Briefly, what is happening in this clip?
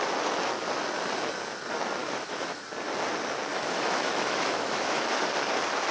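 Steady rush of wind noise on the microphone of a snowmobile riding at speed through loose snow, with the Arctic Cat M8's two-stroke engine running underneath.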